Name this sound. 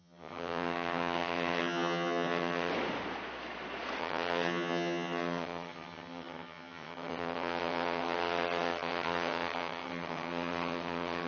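ocean waves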